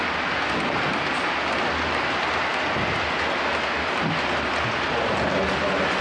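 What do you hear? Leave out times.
H0 scale model freight train rolling along the layout's track: a steady even hiss of many small wheels on metal rail, with faint scattered ticks.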